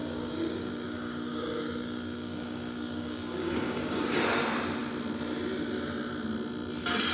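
Television sound: a steady humming tone until almost three and a half seconds in, then a swell of hiss-like noise, and a louder, brighter noisy passage near the end.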